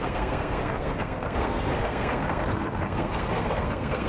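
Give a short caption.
Moving passenger train heard from an open doorway of one of its coaches: a steady, loud running rumble and rattle of the coaches and wheels on the rails, with a few sharp clicks and a faint high wheel squeal now and then.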